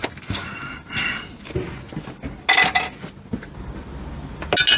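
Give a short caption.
Socket ratchet clicking in repeated short bursts as the four nuts holding the front shock turret on are undone, with quieter gaps between the bursts.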